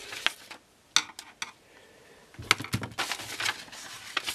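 A few sharp clicks and taps, then from about three seconds in a sheet of paper rustling as it is handled.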